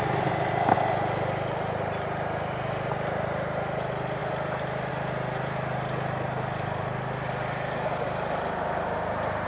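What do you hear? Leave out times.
Steady hum of distant road traffic.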